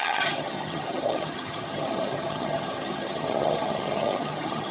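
A brief splash and clatter at the aluminium stockpot of seasoned water right at the start, then a steady hiss from the burner under the pot.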